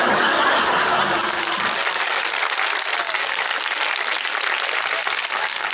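A crowd applauding: dense clapping that becomes crisper and fuller about one and a half seconds in.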